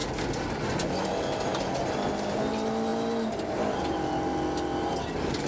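Rally car engine heard from inside the cabin, driven hard at high revs, its note holding and then stepping to a new pitch about halfway through as it goes through the gears, over constant road and tyre noise with scattered sharp clicks.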